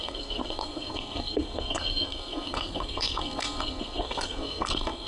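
Close-up mouth sounds of biting and chewing crispy masala-fried fish: scattered crunches and smacks, the loudest about three seconds in. Behind them, a steady high-pitched chirring of crickets.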